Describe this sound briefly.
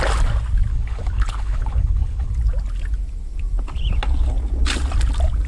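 Shallow muddy floodwater splashing and sloshing in irregular bursts as a person wades barefoot through it and gropes in it by hand, over a steady low rumble.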